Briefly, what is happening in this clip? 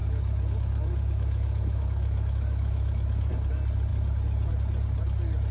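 Cessna 172SP's four-cylinder Lycoming engine and propeller giving a loud, steady low drone, heard inside the cabin.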